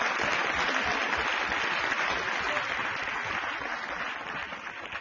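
Audience applauding in a hall, thinning out and dying away near the end.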